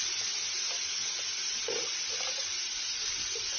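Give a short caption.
Sliced onions sizzling as they fry in oil in a kadai, with a spatula scraping and tapping against the pan as they are stirred now and then. The onions are being browned slowly.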